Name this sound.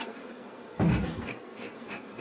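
bees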